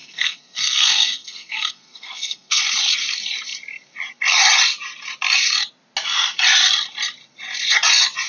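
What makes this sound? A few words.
jaguar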